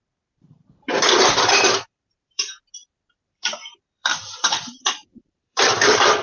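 Bursts of clattering household noise, like dishes being handled, coming over an unmuted participant's microphone on a video call. The longest burst is about a second in, and the others are shorter, each cutting in and out abruptly. The host takes this noise for people putting away dishes at home.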